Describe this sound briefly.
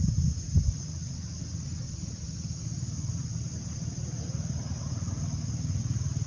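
Steady high-pitched insect drone, such as a cicada chorus, over a low rumble of wind on the microphone.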